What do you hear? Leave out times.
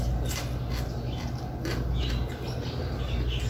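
Mouth sounds of eating by hand: chewing and lip smacks with a few sharp clicks.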